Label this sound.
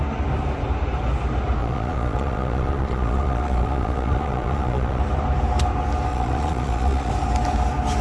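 model train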